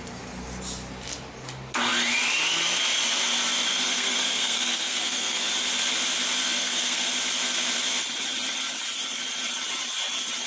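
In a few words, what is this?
belt grinder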